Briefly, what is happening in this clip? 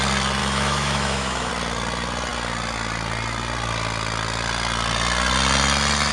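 Diesel tractor engines running steadily under power.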